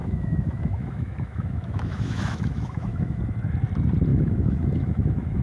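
Wind buffeting the microphone on a kayak out on choppy open water, a dense uneven low rumble, with a faint steady high whine underneath and a brief hiss about two seconds in.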